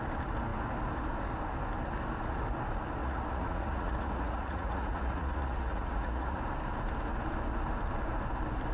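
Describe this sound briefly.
Car driving steadily at open-road speed on a sealed country road, heard from inside the cabin: an even, unbroken mix of engine, tyre and wind noise.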